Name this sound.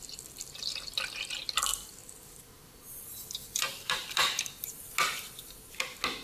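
spoon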